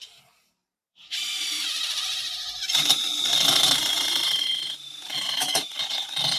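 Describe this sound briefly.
DeWalt DCF850 cordless brushless impact driver driving a twist drill bit into a metal bar in three runs.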